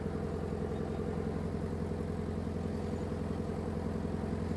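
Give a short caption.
Ford Major tractor engine running steadily at low, even revs, held in low gear on a slow descent.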